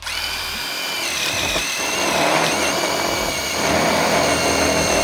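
Cordless DeWalt drill-driver driving a self-tapping screw through a wall bracket into a steel handrail tube. The motor runs steadily under pressure, its whine dropping slightly in pitch about a second in as the screw bites into the metal.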